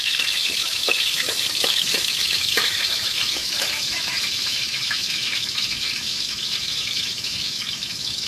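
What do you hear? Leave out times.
Oil sizzling in a steel wok.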